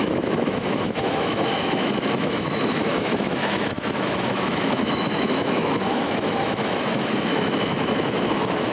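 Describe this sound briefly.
Southeastern Class 376 Electrostar electric multiple unit running slowly along the platform as it brakes to a stop: a steady rumble of wheels on rail, with high squeals and whines that come and go many times.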